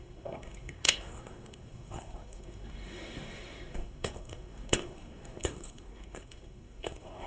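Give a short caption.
Close-miked biting and chewing of toasted bread topped with melted mozzarella: sharp, irregular crunches of the toast, coming in clusters, with softer chewing between.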